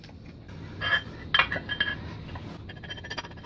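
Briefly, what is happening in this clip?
Irregular metal clanks and clinks as a vintage Cardinal 6B Speed-Vise is taken apart on a concrete floor, its steel parts and the tools knocking against each other.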